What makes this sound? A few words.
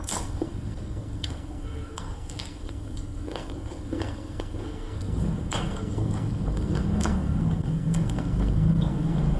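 eating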